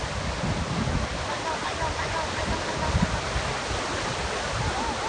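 Ocean surf washing onto a sandy beach: a steady rush of breaking waves, with faint distant voices over it.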